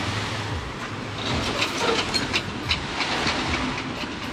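Fishing boat's engine running, with a steady rush of wind and water and scattered short clicks and knocks.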